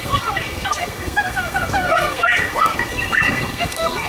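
A dog yipping and barking in a rapid string of short, high calls, thickest around the middle.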